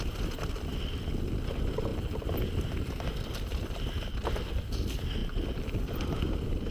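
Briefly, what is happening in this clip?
Mountain bike riding down a rough downhill trail: tyres running over stones and the chain and frame rattling with a constant clatter of small knocks, with wind rushing over the microphone.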